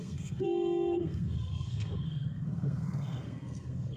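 Steady low rumble of a moving car heard from inside the cabin, with a single half-second vehicle horn honk shortly after the start.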